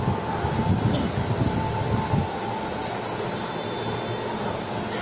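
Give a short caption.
Steady rumbling background noise with a faint constant hum.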